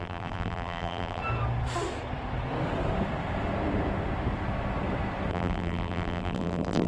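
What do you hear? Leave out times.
Western Star tri-axle dump truck, loaded with about 17 tons of ripped asphalt, running and moving slowly over rough pit ground with a steady engine drone.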